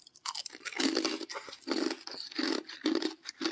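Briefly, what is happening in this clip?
Hard clear ice being bitten and chewed in the mouth.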